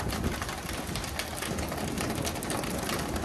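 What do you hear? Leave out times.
Fishing boat's engine running steadily under a constant rush of water and spray noise.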